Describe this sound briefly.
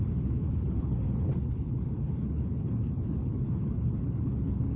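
Steady low rumble inside the cabin of an Airbus A330-900neo descending to land: the noise of its Rolls-Royce Trent 7000 engines and the airflow over the fuselage.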